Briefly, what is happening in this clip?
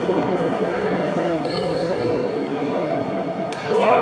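Echoing sports-hall noise of indistinct voices.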